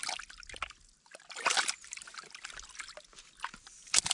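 A hand splashing and sloshing in shallow muddy water in a small hole in the mud, groping for fish. Water trickles between several irregular splashes, the loudest about halfway through and again near the end.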